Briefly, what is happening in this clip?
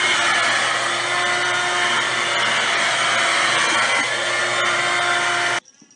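Handheld vacuum cleaner running steadily, its nozzle moving over a cat's fur.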